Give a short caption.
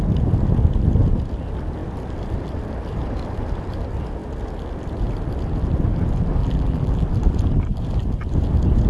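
Wind buffeting the microphone of a GoPro hanging beneath a high-altitude balloon in flight.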